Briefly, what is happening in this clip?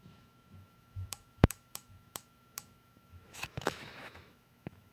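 Vortex riflescope turrets being turned by hand, giving sharp single detent clicks at uneven spacing.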